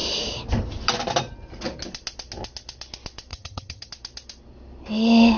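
Gas stove igniter clicking rapidly and evenly, about ten clicks a second for some two and a half seconds, as a burner is lit. Light rustling comes before it.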